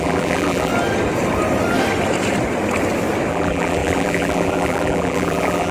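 Pool water churning and bubbling steadily around a swimmer, close to the microphone.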